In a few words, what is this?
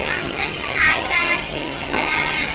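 children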